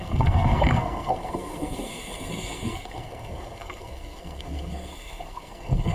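Scuba breathing heard underwater: regulator exhaust bubbles rumbling and gurgling as a diver exhales, once about half a second in and again near the end. Quieter hissing and gurgling come in between.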